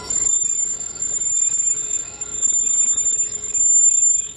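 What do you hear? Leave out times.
Caltrain Stadler KISS electric multiple unit braking to a stop along the platform, with a steady high-pitched squeal.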